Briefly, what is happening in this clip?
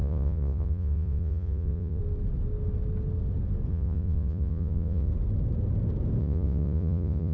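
Airbus A319 cabin noise during the landing roll: a steady loud rumble of the engines and the wheels on the runway, with a faint wavering engine whine.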